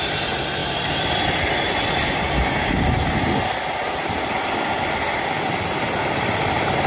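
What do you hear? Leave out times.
A light turbine helicopter with a shrouded Fenestron tail fan runs on the ground before takeoff: a steady turbine whine over rotor noise.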